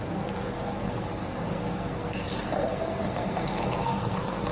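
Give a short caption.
Thick blended apple, banana and milk juice pouring from a blender jar into a tall glass, faint.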